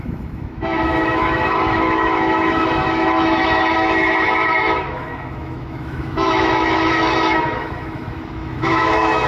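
Air horn of a CSX SD70MAC locomotive, a multi-note chord, sounding one long blast, then a short one, then another long one that begins about eight and a half seconds in.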